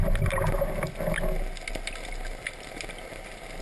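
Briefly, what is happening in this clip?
Muffled underwater water rush against a camera housing as the diver moves, with scattered small clicks and knocks.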